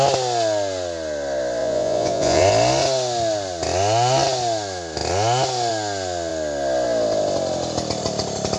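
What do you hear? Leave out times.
Stihl two-stroke chainsaw cutting into a large tree trunk.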